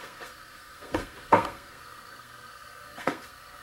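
Steady electrical mains hum in a small room, broken by a few brief sharp sounds: two close together about one and a half seconds in, the second the loudest, and a smaller one near the end.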